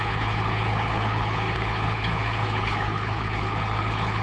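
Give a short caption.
JCB backhoe loader's diesel engine running steadily with a constant low hum while the rear backhoe arm digs.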